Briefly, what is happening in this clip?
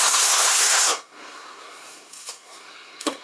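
Notched trowel scraping across the back of a porcelain tile, combing mortar into ridges.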